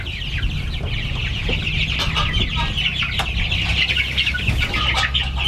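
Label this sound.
chicks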